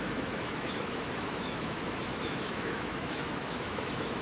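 Steady outdoor background hiss with faint, scattered high chirps.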